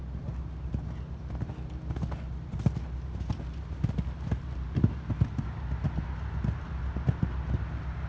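Horse's hooves cantering on sand arena footing: a run of dull, repeated hoofbeats, over a low steady rumble.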